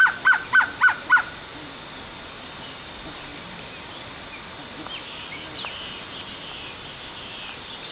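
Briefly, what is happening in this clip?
Male blue-crowned trogon (Trogon curucui) singing.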